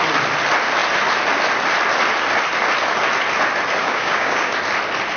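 Audience applauding: dense, steady clapping from a roomful of people that dies away at the end.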